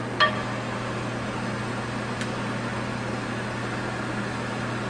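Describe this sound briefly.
Steady background hum and hiss, like a running fan.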